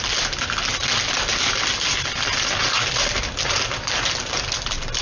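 Clear plastic packaging crinkling and rustling as it is handled, in irregular short crackles.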